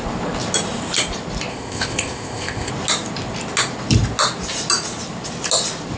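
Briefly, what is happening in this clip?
Eating noises as Maggi noodles are eaten from plates: irregular small clicks and taps, a few louder than the rest.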